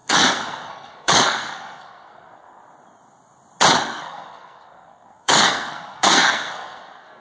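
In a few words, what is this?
rifle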